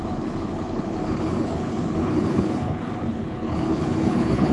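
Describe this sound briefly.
Caterpillar C13 ACERT diesel engine of a NABI 416.15 transit bus idling steadily.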